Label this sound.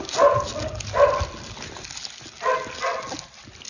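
puppy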